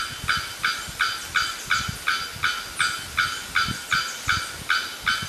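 Male bearded bellbird calling: a long series of short, identical notes repeated about three times a second.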